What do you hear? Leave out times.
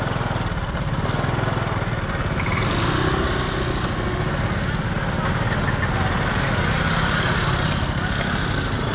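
Busy street-market traffic noise: motorbike and scooter engines running and passing over a steady low rumble, with scattered voices.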